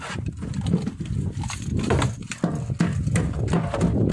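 Irregular sharp knocks and clacks on a fishing boat's deck as the hook and lure are worked out of a landed king mackerel, over a steady low rumble. The knocks come most thickly in the middle of the stretch.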